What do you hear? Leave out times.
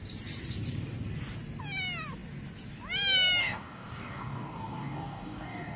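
Kitten meowing.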